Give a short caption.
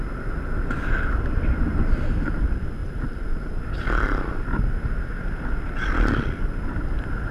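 Ocean water sloshing and slapping against a waterproof camera at the surface.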